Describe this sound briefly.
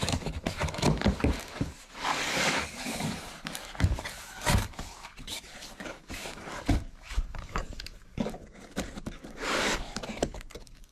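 Cardboard shipping box being handled and opened: scraping, tearing and knocking of cardboard in uneven bursts.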